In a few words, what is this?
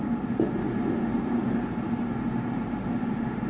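fireworks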